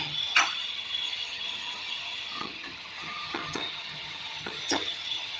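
Four sharp clinks and knocks of stone and metal, the loudest about half a second in and the others near the end: a hand-held marble cutter and a granite guide strip being set in place on granite skirting, the cutter's motor not running.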